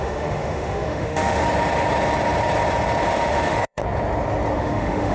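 Steady vehicle engine noise with a constant hum, growing louder about a second in and cutting out for an instant about three and a half seconds in.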